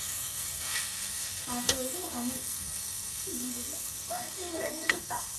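Butter sizzling as it melts in a hot aluminium pot, with a steel spoon stirring and scraping it around the pot and a couple of light clinks. This is the butter being heated before the popcorn kernels go in.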